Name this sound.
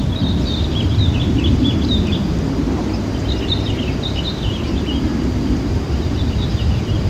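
bird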